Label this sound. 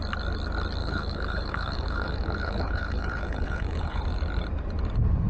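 fishing reel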